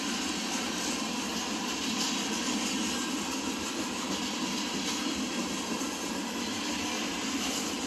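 Freight train cars (boxcars and a tank car) rolling steadily past at close range: the continuous noise of wheels on the rails, with no change in level.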